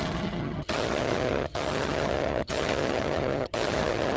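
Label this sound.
airsoft grenade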